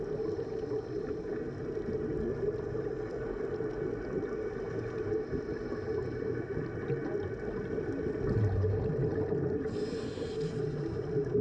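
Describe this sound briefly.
Steady droning hum of a boat engine heard through the water, with a strong low tone and fainter higher tones over it. Three brief hissing bursts cut in over the hum.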